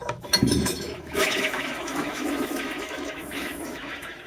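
Toilet flushing: a short clunk as the handle is pushed down about half a second in, then a steady rush of water through the bowl.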